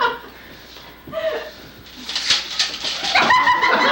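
A lull with a brief low voiced sound, then a burst of laughter followed by talking resumes near the end.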